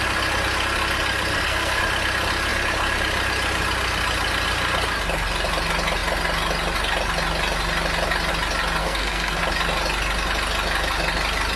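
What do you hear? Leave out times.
Mercruiser 3.0 four-cylinder marine engine running steadily at idle just after starting, on its newly fitted water circulation pump.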